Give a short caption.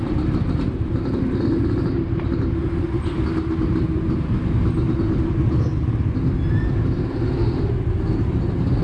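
Street traffic heard from a moving bicycle: the engine of a car just ahead and other motor traffic, over a steady low rumble.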